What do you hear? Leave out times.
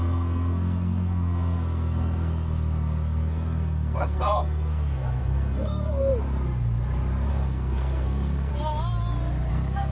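BigHorn 550 side-by-side UTV running.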